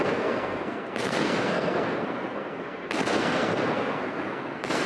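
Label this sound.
fireworks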